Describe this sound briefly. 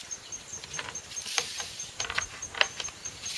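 Plastic PVC pipe fittings of a foam-padded stand being pushed together and set down on a wooden board: scattered clicks and knocks with some rubbing of plastic and foam.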